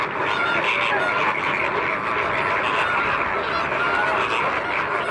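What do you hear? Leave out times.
A large flock of greater flamingos calling all at once.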